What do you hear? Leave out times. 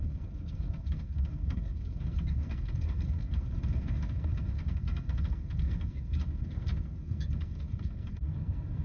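Van driving on a gravel road, heard from inside the cab: a steady low rumble of engine and tyres on the loose surface, with a few faint ticks scattered through.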